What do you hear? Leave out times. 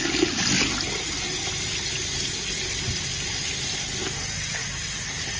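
Water from a salon shampoo-bowl hand shower running steadily through wet hair and into the basin as the hair is rinsed.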